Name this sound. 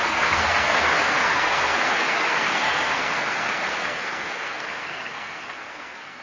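applause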